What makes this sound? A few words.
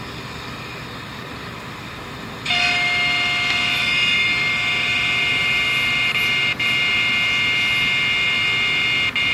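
tone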